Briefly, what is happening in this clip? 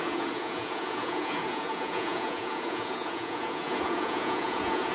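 Floor-standing pillar drill press running steadily, its motor and spindle humming with a few high steady tones as the bit drills into a workpiece.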